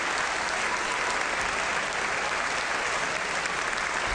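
Large concert-hall audience applauding, a dense, steady clapping.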